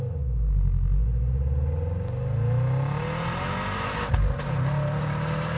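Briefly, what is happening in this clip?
Subaru WRX exhaust heard right at the tailpipes as the car pulls away and accelerates. The engine pitch climbs and drops several times as it runs through the gears.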